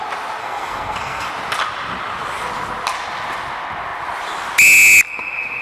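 A referee's whistle gives one short, very loud, shrill blast about four and a half seconds in. A fainter tone at the same pitch hangs on after it.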